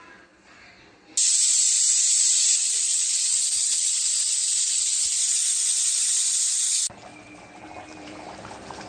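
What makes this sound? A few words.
boiling curry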